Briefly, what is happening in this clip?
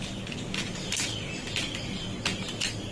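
Plastic alphabet letters being picked up and set down on a table: a scatter of light clicks and taps at irregular intervals, over a faint low hum.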